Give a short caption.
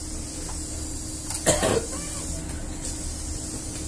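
Steady hiss and low hum from the endoscopy equipment.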